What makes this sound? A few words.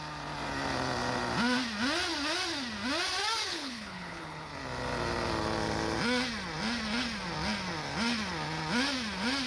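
nitro engine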